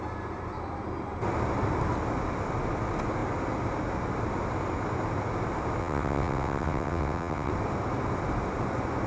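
Steady road and engine noise of a car cruising on a highway, heard from inside the cabin through a windshield-mounted dashcam's microphone; it gets louder about one and a half seconds in.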